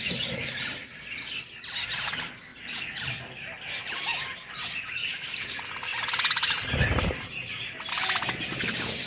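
A cage of fallow budgerigars chattering: many short chirps and warbles, with a rapid rasping trill about six seconds in. A brief low thump comes just after the trill.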